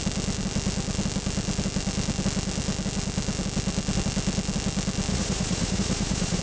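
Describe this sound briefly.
Low, rapidly pulsing buzz with a faint steady high whine, heard over the static at the blank end of a VHS home recording.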